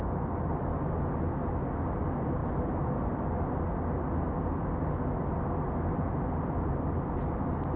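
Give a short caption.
Steady cabin noise of an Airbus A321-211 in flight, its CFM56 turbofans and rushing airflow heard from a window seat near the wing, as an even, deep noise with a faint steady hum.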